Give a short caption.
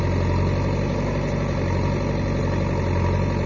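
JCB 3DX backhoe loader's diesel engine running steadily as the backhoe digs soil, its low hum growing stronger and weaker as it works. A few brief knocks sound now and then.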